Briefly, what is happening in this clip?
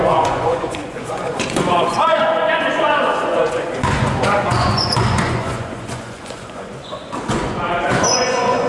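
Indoor basketball game echoing in a large sports hall: the ball bounces repeatedly on the court floor, sneakers give short high squeaks now and then, and players call out to each other.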